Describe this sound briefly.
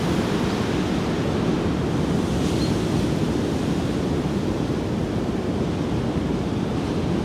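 Ocean surf breaking on a sandy beach.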